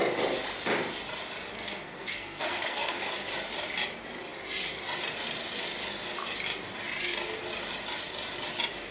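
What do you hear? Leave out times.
Wire whisk stirring a thin egg, coconut milk and pandan batter in a stainless steel bowl, scraping and clinking against the metal without a break.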